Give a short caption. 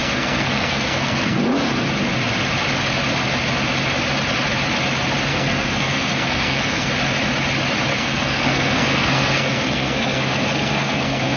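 Supercharged 383 stroker V8 with a 6-71 blower in a 1948 Ford Anglia pro-street car, idling steadily.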